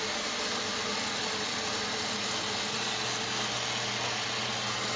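Ninja countertop blender running steadily on its low setting, its motor humming under the loud whoosh of hot coffee, butter and cream being whipped to a froth.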